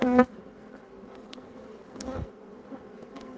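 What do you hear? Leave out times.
Honeybee colony buzzing as a steady hum, broken by several sharp knocks and clatters of wooden hive parts being handled through the first two-thirds, after which only the buzz remains.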